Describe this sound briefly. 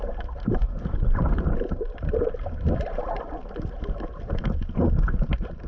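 Water sloshing and gurgling, heard muffled through the submerged waterproof housing of a GoPro Hero 8 while snorkelling. It comes in uneven rushes.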